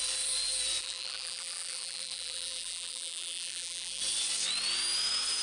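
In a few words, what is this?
angle grinder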